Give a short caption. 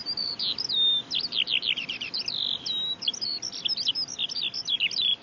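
Skylarks singing just after taking off.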